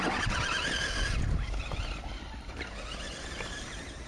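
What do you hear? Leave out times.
Radio-controlled Hummer H2 model truck's electric motor and gears whining in repeated surges, the pitch gliding up and down as the throttle is worked, with quieter stretches between.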